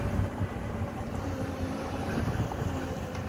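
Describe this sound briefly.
Hydraulic excavator working: its diesel engine runs steadily.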